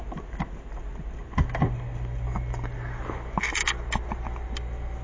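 Plastic clicks and knocks of a plug being handled at a plug-in power meter in a wall socket, with two sharper clunks a little under one and a half seconds in. Right after them a low steady hum starts and keeps going, a refrigerator compressor kicking on once the appliances are plugged in.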